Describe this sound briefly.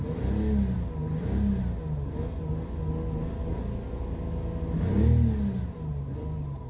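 Toyota 1G-FE 2.0-litre inline-six engine of a Mark II GX100 revved in a series of throttle blips, each pitch rising and falling back toward idle.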